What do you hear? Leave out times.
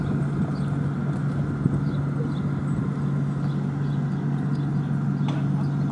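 Hoofbeats of a two-horse carriage team trotting over grass and dirt, over a steady low hum and background voices.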